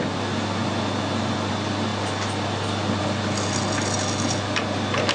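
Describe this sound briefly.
Metal clanks and knocks of a lathe chuck key and tools being handled at a metal lathe: a few sharp knocks spread through.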